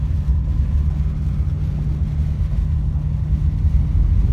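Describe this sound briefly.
Van Hool coach travelling at speed, heard from inside the cabin: a steady low drone of engine and road noise with a constant low hum.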